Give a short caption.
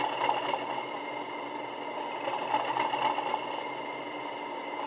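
A Class 37/0 diesel sound file on a LokSound 5 DCC decoder plays through the model locomotive's small speaker, in the optional cold start sequence.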